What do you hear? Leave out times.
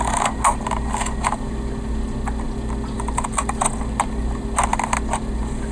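Irregular clicks, taps and short rustles of a toy train and its packaging being handled during unboxing, over a steady low hum.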